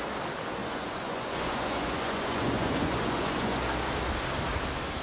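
Heavy rain falling steadily, an even wash of noise, with a low rumble swelling underneath around the middle.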